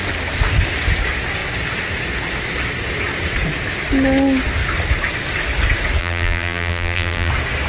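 Steady heavy rain falling, an even hiss of rain on the roof and ground.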